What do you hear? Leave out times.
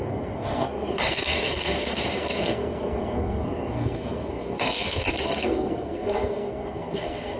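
Stick arc welding on mild steel: two short tack welds.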